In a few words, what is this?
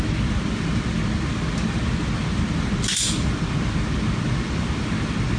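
gunshot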